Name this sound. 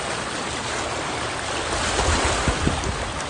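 lake waves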